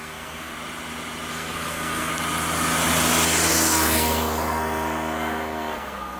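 A vehicle passes by: engine and road noise build up, are loudest about three and a half seconds in, then fade away. The engine note drops near the end.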